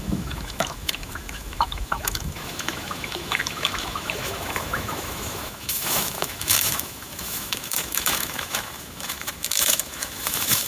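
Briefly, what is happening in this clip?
Dry twigs and tinder crackling and snapping as they are broken up by hand, in a dense run of sharp cracks. Later come a series of separate sharp hatchet chops splitting kindling on a wooden stump, some of them with a short ringing tone.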